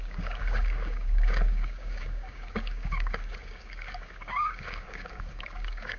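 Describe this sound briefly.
Seawater splashing and sloshing against a surfboard as it is paddled prone through whitewater.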